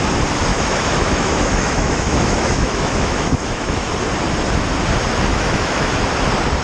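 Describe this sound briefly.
Wind rushing over the microphone of a camera riding on a moving motorcycle.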